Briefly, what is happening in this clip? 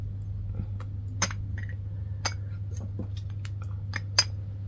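A ceramic teapot being handled and turned over in the hands: a handful of light, sharp clicks as fingers and rings touch the china, over a low steady hum.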